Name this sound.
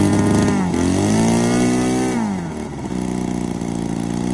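model airplane engine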